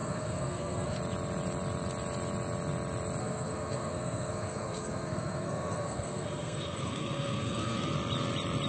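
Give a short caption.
A steady engine-like drone with a constant hum and rushing noise underneath.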